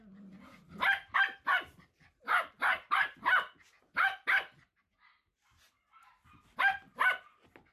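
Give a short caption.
Eight-week-old mini goldendoodle puppy barking in quick strings of several small barks, with pauses between the strings.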